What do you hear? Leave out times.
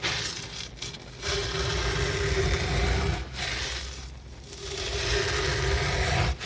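Miniature brush scrubbing a wet, soapy carpet, its bristles rasping over the pile.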